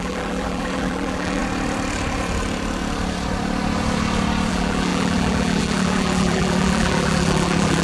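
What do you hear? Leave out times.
OS 95 four-stroke glow engine of a radio-controlled de Havilland DH-60 Gipsy Moth model biplane running steadily in flight.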